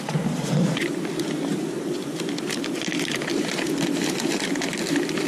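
Plastic bag crinkling and rustling as a wad of tangled fishing line is crammed into it by hand, a continuous irregular patter of small crackles.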